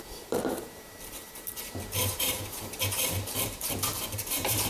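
Five-minute epoxy being stirred in a small cup: a mixing stick scrapes around the cup in quick repeated strokes, about three a second. A single knock comes about half a second in.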